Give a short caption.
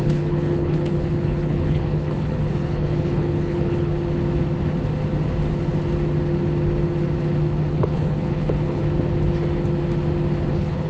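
Cabin noise inside a jet airliner taxiing: the engines running at taxi idle give a steady hum with several steady tones over a wash of noise.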